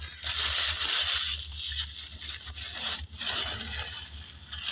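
Crinkling and rustling of a fast-food paper sandwich wrapper being handled and crumpled, in several uneven spells, over a steady low hum.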